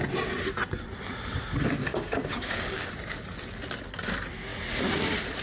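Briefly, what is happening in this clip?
A cardboard box being opened and crinkle-cut shredded paper filler rustling and crinkling as hands dig through it and lift an item out, with a few sharp clicks and taps of cardboard.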